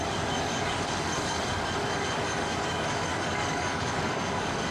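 Diesel locomotive engine running steadily as the locomotive moves along the tracks: an even rumble with a faint steady whine.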